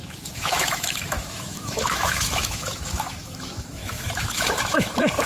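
Hands splashing and sloshing in shallow muddy water while groping for fish in the mud. Small scattered splashes at first, growing louder and busier near the end.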